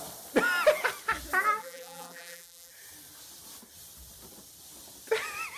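Water spraying hard from a broken supply line under a bathroom sink, a steady hiss that does not let up.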